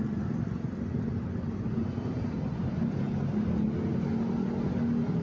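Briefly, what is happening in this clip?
Motorcycle engines running as a motorcycle rides past close by and away, over steady traffic noise.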